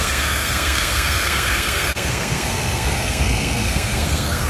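Wind buffeting the microphone over the steady splashing hiss of a pond's spray fountain, with a faint click about two seconds in.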